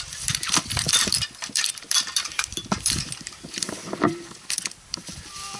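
Climbing gear clinking and jangling in irregular short clicks, with scrapes and knocks, as a tree climber moves on his rope against the trunk.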